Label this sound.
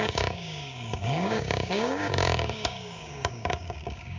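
car exhaust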